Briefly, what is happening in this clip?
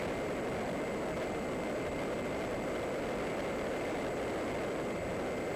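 Loud, steady wind rush over the onboard camera's microphone as an F-27Q Stryker electric flying-wing model flies, mixed with its motor and propeller noise, with a thin steady whine above.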